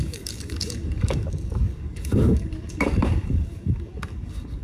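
Spray-paint artist at work: a few short hisses from an aerosol spray can in the first second, then several separate knocks and clinks as cans and paper are handled.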